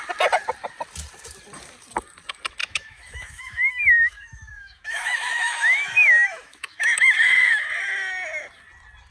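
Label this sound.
rooster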